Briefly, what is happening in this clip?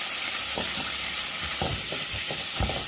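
Tilapia pieces sizzling hard in a hot frying pan just after water is added, the sizzle slowly dying down.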